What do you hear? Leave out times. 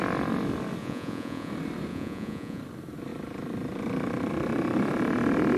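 Kawasaki KLX300 single-cylinder four-stroke engine, breathing through a new Delkevic carbon slip-on exhaust, pulling away and accelerating through the gears.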